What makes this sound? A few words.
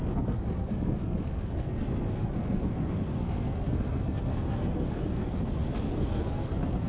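wind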